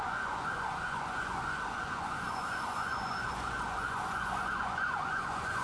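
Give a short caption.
Unmarked Ford Mondeo police car's siren.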